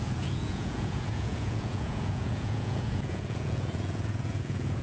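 Motorbike engines running close by, a steady low drone amid street traffic.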